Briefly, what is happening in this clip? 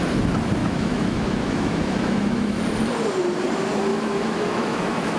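Steady city road traffic.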